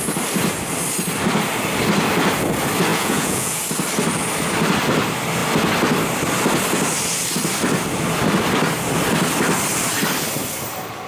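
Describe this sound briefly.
Container freight train passing close by at speed: a steady rumble with the wagons' wheels clattering rhythmically over the rail joints.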